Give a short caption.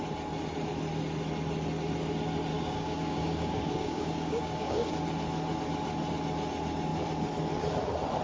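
Quad bike engine running steadily while riding, its note shifting a couple of times as the speed changes.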